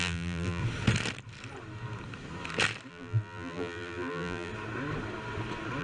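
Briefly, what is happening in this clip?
Jet ski engine running hard across the water, its note swelling and easing off several times with the throttle.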